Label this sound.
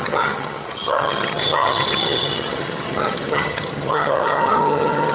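dog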